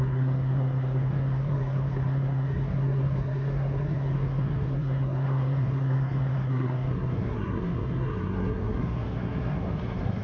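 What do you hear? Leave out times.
UTV engine running under way on a dirt track, heard from on board as a steady low drone.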